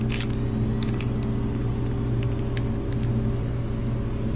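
Light, scattered metallic clicks and ticks of a hand wrench and bolts while the timing chain tensioner is bolted onto a VR6 engine block, over a steady low background hum.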